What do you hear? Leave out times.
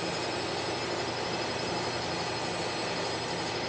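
A 2007 Cantek 3VH 230 V three-phase vertical milling machine running with a steady motor hum.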